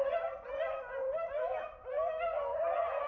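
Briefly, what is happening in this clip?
A pack of hunting beagles baying together, many voices overlapping without a break, the sound of hounds giving chase on a rabbit's scent.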